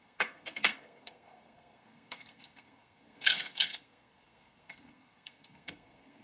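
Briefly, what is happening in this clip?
Irregular metallic clicks and clinks of brass 6 GT cases and copper bullets being handled while bullets are seated on a MEC single-stage reloading press, the handle stroked to its stop for each round.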